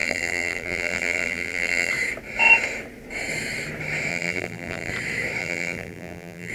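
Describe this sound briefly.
A firefighter breathing through an SCBA facepiece regulator.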